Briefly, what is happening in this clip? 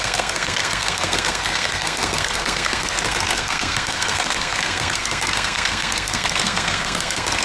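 HO-scale model trains running on KATO Unitrack.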